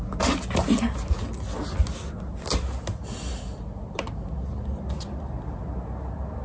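Desk handling sounds: a few scattered clicks and light knocks over a low steady hum, the loudest about three seconds in, as a laptop trackpad is clicked and the desk is touched.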